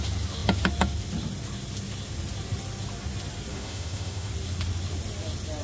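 Long eggplants topped with minced pork and chili oil sizzling on a hot grill, with a few sharp clicks in the first second over a steady low hum.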